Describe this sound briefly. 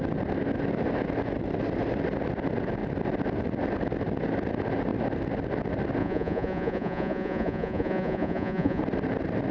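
AKT 250 Adventour (Zongshen RX3) motorcycle's single-cylinder engine running steadily at highway cruising speed, its hum holding one pitch, under heavy wind noise on the bike-mounted microphone.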